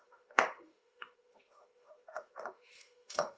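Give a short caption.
Small metal tools and watch parts clicking, clinking and scraping as a chronograph movement is taken apart.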